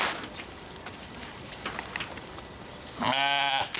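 A sheep bleats once near the end, a single call lasting a little over half a second. There is a brief soft rustle at the start.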